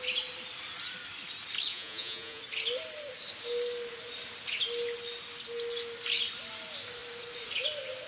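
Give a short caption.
Birds chirping: many quick high chirps.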